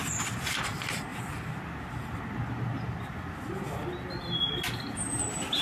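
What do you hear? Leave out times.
Thin-paper sketchbook pages being turned by hand.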